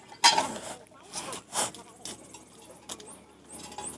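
Scattered light metal clicks and taps from hand tools and fittings at the head of a hand-pump tubewell being repaired, a few in the first two seconds and fainter ones later. A short bit of voice at the very start.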